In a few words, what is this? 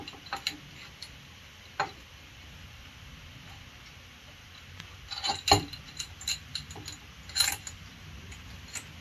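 metal parts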